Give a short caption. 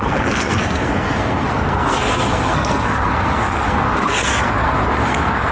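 Steady rush of water and wind noise on the microphone as a small boat moves along a river.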